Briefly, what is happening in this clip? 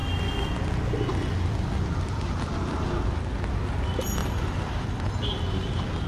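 Wet city street ambience: a steady rumble of traffic and tyres on the wet road.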